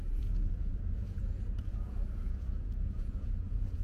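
Wind buffeting the camera's microphone: an uneven low rumble, with faint voices in the background.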